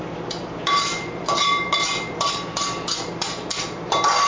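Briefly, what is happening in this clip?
Metal tongs knocking and scraping against a frying pan over a stainless steel colander as a soupy chicken filling is emptied into the strainer.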